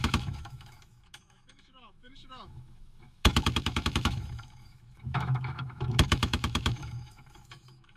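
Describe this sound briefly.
Browning M2 .50 caliber heavy machine gun firing short bursts.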